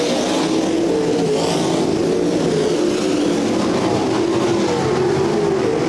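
A pack of winged sprint cars racing, their V8 engines running together under green: several overlapping engine notes that waver up and down at a steady loudness.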